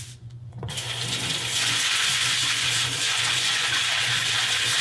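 Kitchen faucet turned on about a second in, its water running steadily onto dried azuki beans in a stainless mesh strainer as they are rinsed.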